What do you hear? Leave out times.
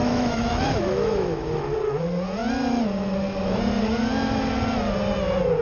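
FPV quadcopter's brushless motors and propellers whining as heard on board, the pitch rising and falling again and again with throttle changes during freestyle flying.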